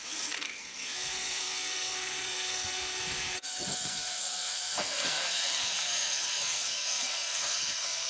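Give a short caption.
Cordless drill driving a hole saw through a sheet of acrylic plastic.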